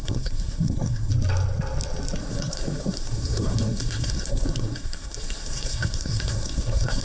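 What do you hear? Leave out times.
Underwater sound through an action camera's housing on a breath-hold spearfishing dive: low rumbling water noise with scattered clicks and ticks.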